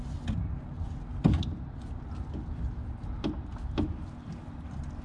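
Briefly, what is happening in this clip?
Scattered light metal clicks and knocks of hand work with a wrench on a car's front lower control arm bolts, over a steady low hum.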